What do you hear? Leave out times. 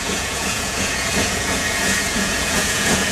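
Steam locomotive working, with a steady hiss of steam.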